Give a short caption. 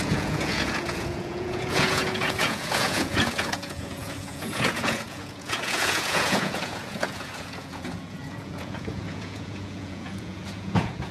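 An excavator's grapple claw crushing and tearing a truck's cab apart: metal crunching, cracking and clanging in repeated loud bursts over the steady run of the excavator's engine.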